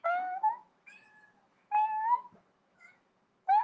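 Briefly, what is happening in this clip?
Domestic cat meowing.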